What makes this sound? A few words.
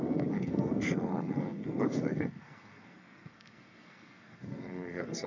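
wind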